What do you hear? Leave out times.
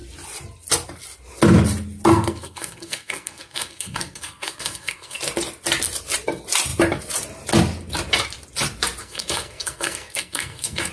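Hands kneading msemen dough in a glazed earthenware dish: the dough is pressed, folded and pushed down.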